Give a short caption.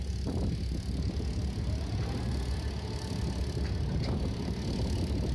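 Heavy dump truck's diesel engine running steadily as the truck drives over the site.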